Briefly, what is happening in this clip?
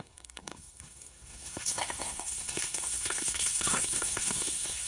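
Lit charcoal briquettes poured from a chimney starter onto the wet lid of a Lodge cast iron dutch oven. After a few scattered clicks.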